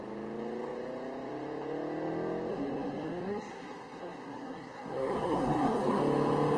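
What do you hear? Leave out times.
Performance car engines accelerating hard, several times over: each engine note climbs in pitch through the gears.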